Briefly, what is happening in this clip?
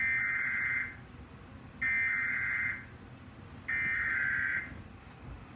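Emergency Alert System tornado warning played through a TV's speaker.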